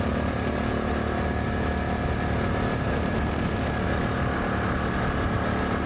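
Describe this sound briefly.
ATV engine running steadily at cruising speed on the road.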